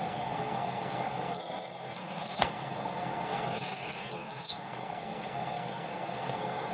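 Baby barred owl giving two harsh, high screeching calls about a second long each, a second apart: the food-begging call of an owlet being hand-fed. A short click follows the first call.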